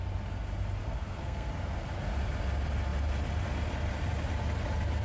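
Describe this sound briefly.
Wind buffeting the microphone: a low rumble that grows gradually louder.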